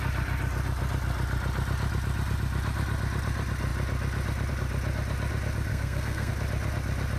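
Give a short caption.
Kawasaki Z1 900's air-cooled 903 cc inline-four idling steadily.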